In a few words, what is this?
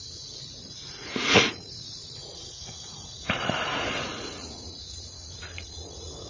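ultrasonic speaker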